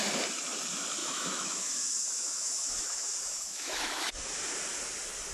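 Steady rush of small waves washing on the beach, with wind noise. The sound drops out briefly about four seconds in, then the same wash carries on.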